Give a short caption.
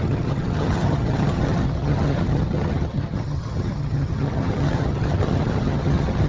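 Heavy wind rushing over the microphone of a motorcycle at road speed, with the first-generation Yamaha R3's 321 cc parallel-twin engine running steadily underneath.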